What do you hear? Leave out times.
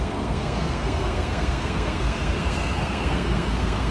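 Steady low rumble of a CT251 metro train running in the underground station's tunnel.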